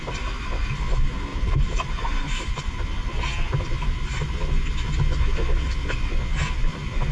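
A boat's engine running: a steady low rumble with scattered clicks and knocks.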